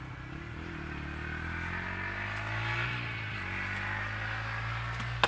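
An engine running steadily, its pitch drifting slightly up and down.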